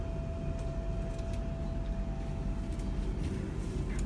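Steady low rumble inside an NMBS passenger train as it pulls away from a station, with a thin steady whine that fades out about two and a half seconds in and a few light clicks near the end.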